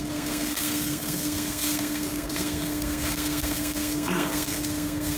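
Dry hay rustling faintly as gloved hands tuck it around the base of a pruned courgette plant, over a steady low hum. A short pitched call or voice sound comes about three and a half seconds in.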